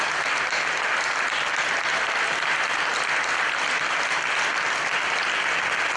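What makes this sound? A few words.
applause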